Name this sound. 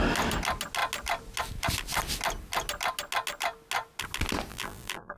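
ticking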